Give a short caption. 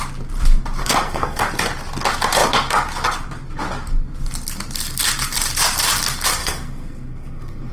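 Plastic wrapping torn and crinkled as a sealed box of hockey trading cards and its packs are ripped open.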